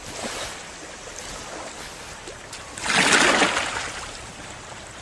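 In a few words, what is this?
water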